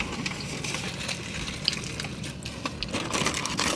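Irregular rustling and light clicks of takeout food and its packaging being handled at a meal, busiest near the end.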